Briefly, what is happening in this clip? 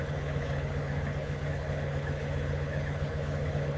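A 1974 Mercury Colony Park's 460 four-barrel big-block V8 idling steadily through its dual exhaust.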